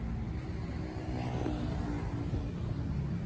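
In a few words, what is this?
engine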